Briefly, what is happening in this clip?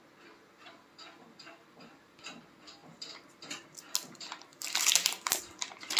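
Steady, regular ticking that runs under everything.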